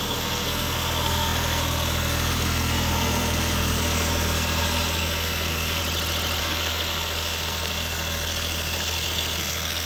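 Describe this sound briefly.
Renault tractor's diesel engine idling steadily with its bonnet off.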